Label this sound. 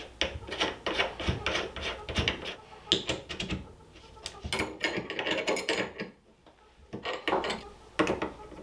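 power drill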